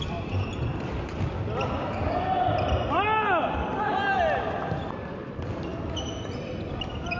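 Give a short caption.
Men's doubles badminton rally on a wooden court: repeated sharp racket strikes on the shuttlecock and footfalls, with sneakers squeaking on the floor and players' voices, echoing in a large gym hall.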